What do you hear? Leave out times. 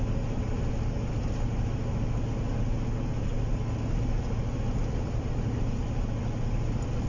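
Car driving at road speed: a steady engine hum under even tyre and road noise.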